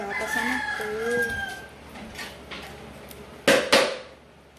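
A rooster crowing once, one long call of about two seconds. A little under three and a half seconds in come two sharp knocks.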